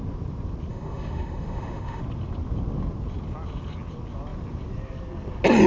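Steady low wind rumble on the microphone of an open chairlift chair riding up the line. Near the end comes one loud, brief sound that sweeps quickly down in pitch as the chair nears a lift tower.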